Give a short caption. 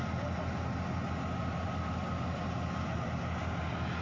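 New Holland Fiat 480 tractor's diesel engine running steadily under load as it powers a wheat thresher threshing mustard. There is a deep, constant engine hum and a faint higher whine from the thresher.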